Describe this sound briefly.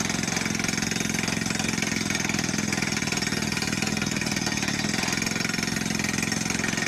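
Crawler drill rig running loudly and steadily while drilling into rock.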